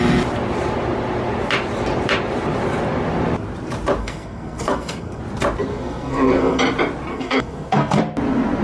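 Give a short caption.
Kitchen handling: plastic packaging crinkling and sharp clicks as tempeh is unwrapped into a ceramic bowl.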